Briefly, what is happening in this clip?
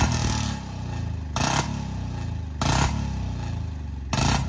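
1985 Royal Enfield Bullet's single-cylinder engine blipped hard again and again.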